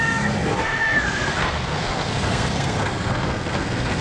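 Wooden roller coaster train (The Beast) running along its track with a loud, steady rumble and wind rushing over the microphone. A rider gives two short high cries that slide downward in the first second and a half.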